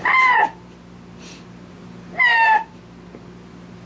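A woman's helpless giggling: two short, high-pitched squeaks of laughter about two seconds apart, each bending slightly down in pitch, with faint wheezy breaths between them.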